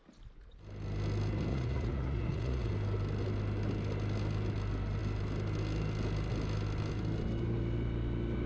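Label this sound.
outboard motor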